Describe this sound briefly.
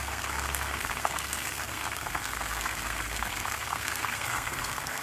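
Battered fritters deep-frying in hot oil.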